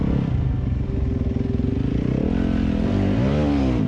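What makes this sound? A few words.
dirt bike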